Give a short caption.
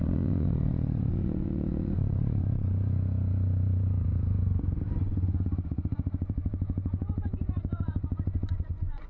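Yamaha WR155R dual-sport motorcycle's single-cylinder engine running while riding over a gravel and grass track, its pitch rising and falling with the throttle.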